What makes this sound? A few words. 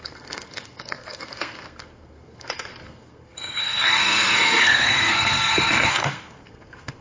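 cordless drill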